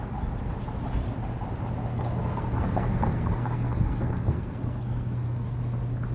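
Footsteps on a concrete sidewalk over a steady low hum of city street traffic.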